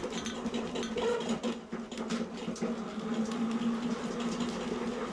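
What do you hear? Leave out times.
Electric drain-cleaning machine running with its cable spinning inside the sewer line.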